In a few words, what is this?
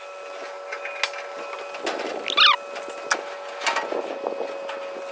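power tool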